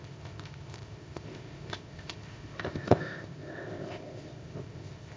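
Small scissors snipping a paper sticker with faint clicks, then a cluster of sharper clicks and one louder knock about three seconds in as the scissors are set down, followed by soft rustling of the paper sticker being handled. A low steady hum runs underneath.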